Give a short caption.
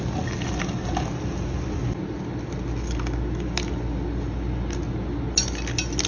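Whole black peppercorns dropped by hand into a stainless steel pot, a quick run of small clicks, over a steady low hum.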